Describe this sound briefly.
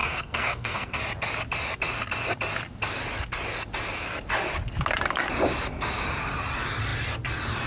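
Aerosol spray can of Rust-Oleum Professional primer hissing in many short bursts with brief pauses between them, as primer is sprayed onto bare sheet metal.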